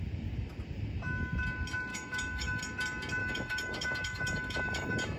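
Railroad crossing bell ringing at about three strikes a second, starting about a second in and stopping near the end, as the crossing gates lift after the train has cleared. Under it is a low rumble.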